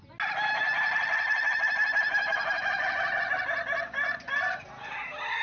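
Rooster crowing: a long crow begins about half a second in, and a second crow follows near the end.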